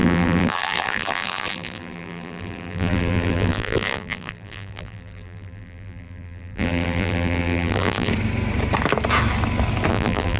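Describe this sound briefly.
Car tyre rolling slowly over objects and crushing them, in several separate goes: sharp cracking and crackling as plastic gives way, squashing of soft bags, and a spell of hissing spray as a liquid-filled bag bursts, with the car's engine running low underneath.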